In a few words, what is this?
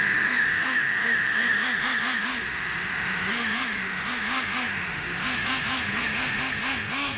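nitro RC engine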